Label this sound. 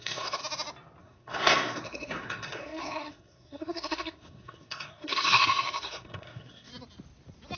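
lamb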